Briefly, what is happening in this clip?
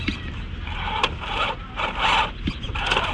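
Redcat Gen 8 RC rock crawler climbing rock: its tyres and chassis scrape, crunch and knock over the stone in quick irregular strokes.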